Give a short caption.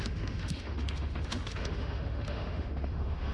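Wind rumbling and buffeting on the camera microphone, with scattered clicks and rustles from a wallet and paper banknotes being handled right next to it.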